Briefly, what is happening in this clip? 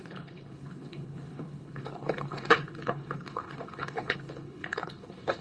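Hands squeezing and kneading a soaked, mushy bar of soap in thick lather: wet squelching and crackling with irregular clicks and two sharper snaps, over a steady low hum.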